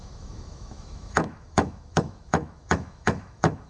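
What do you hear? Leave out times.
A Sennheiser handheld dynamic microphone knocked repeatedly against wooden deck boards.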